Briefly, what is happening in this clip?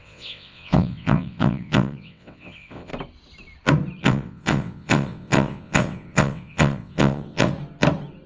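Small nails being hammered into a wooden beehive super frame.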